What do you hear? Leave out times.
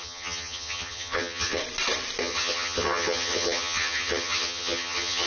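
Freshly added sliced onions sizzling in hot oil in an aluminium pressure cooker, with a steady hiss.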